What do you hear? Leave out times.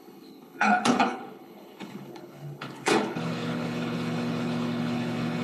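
A microwave oven door shuts with a knock.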